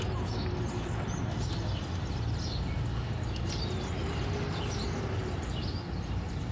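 Birds calling outdoors: many short, high chirps scattered through, with one longer sliding call about three and a half seconds in, over a steady low rumble.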